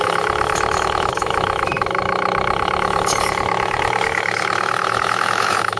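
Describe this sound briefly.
Electric motors and geared drivetrains of several scale RC crawler trucks whining steadily as they climb a loose gravel slope.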